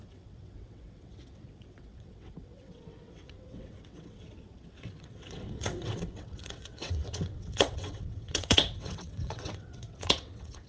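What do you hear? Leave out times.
Clear slime, tinted red, being squeezed and kneaded by hand: sticky squishing with sharp pops and clicks.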